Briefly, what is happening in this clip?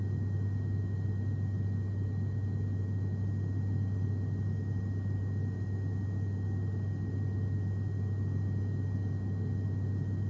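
ATR 72 turboprop airliner heard inside the cabin beside the engine in flight: a steady, unbroken low propeller drone with a thin steady high tone above it.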